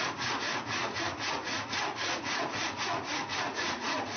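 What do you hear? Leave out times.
Backsaw cutting through a pine board by hand, with fast, even back-and-forth strokes.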